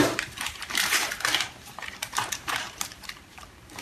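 Gift-wrapping paper crinkling as a small child's hands pull at a wrapped box, in irregular bursts that are loudest at the start and about a second in and die down toward the end.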